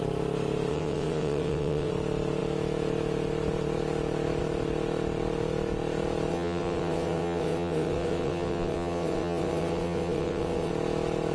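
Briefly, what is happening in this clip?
Motorcycle engine running at a steady cruise, picked up by an action camera's built-in microphone.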